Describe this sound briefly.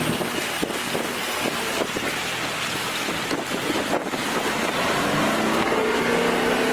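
Bass boat's outboard motor running under way, with wind on the microphone and water rushing past the hull.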